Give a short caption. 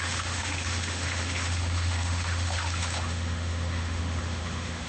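Pool water splashing and trickling as a puppy paddles its legs while held in the water, over a steady low hum.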